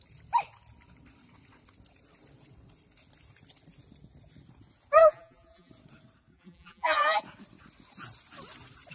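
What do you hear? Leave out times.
Dogs barking now and then.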